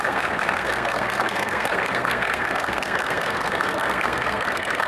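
Applause: a group of people clapping steadily.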